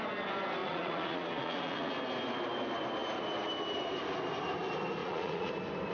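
Twin-engine jet airliner passing low overhead: a loud, steady engine noise with whining tones that slowly fall in pitch as it goes by.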